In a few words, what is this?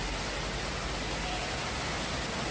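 rain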